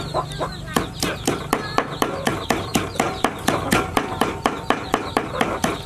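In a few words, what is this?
cleaver chopping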